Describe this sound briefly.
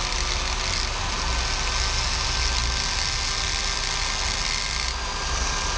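Hanging flex-shaft rotary tool running at steady speed with a rough carbide bit, grinding the edge of a stock LS fuel injector to clean it up after its cap has been cut off. A steady high whine over a gritty hiss.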